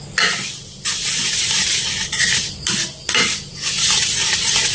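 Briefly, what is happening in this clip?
Wooden spatula stirring and scraping black sesame seeds around a stainless steel pan as they dry-roast.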